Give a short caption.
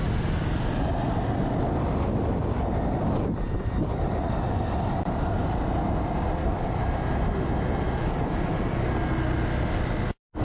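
Honda CRF250 single-cylinder dirt bike engine running on the move, its pitch rising and falling with the throttle.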